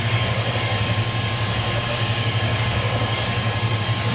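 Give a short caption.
TEVO Tornado 3D printer printing at 70 mm/s: its stepper motors buzz with fast, fluttering moves of the print head over a steady hum, with several constant whining tones on top.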